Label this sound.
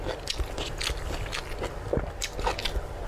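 eating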